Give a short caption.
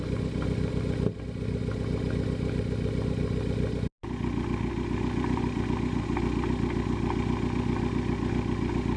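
Ford Focus ST's turbocharged 2.0-litre four-cylinder engine idling steadily.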